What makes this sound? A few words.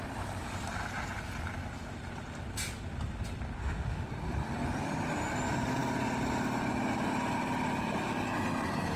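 truck engine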